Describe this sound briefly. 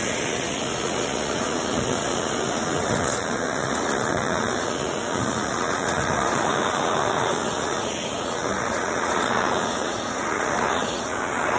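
Shark vacuum cleaner running on carpet, a steady whooshing motor and suction noise, as it picks up a pile of shredded tissue and birdseed.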